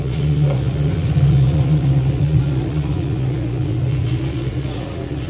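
Steady low mechanical hum, swelling a little about a second in and easing off, with a few faint ticks near the end as bare copper wire strands are twisted together by hand.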